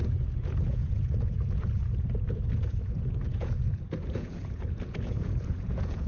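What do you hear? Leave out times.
Wind buffeting the microphone in a steady low rumble, with scattered small splashes of water around a sea kayak.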